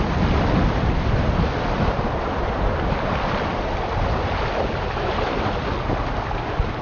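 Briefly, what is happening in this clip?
Water rushing and churning down a fiberglass raging-river water slide channel, heard up close at water level as a steady, loud wash of noise.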